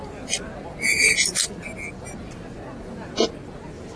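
A few short, sharp clicks during a pause in speech, the loudest about one and a half seconds in, with a brief faint rustle just before it.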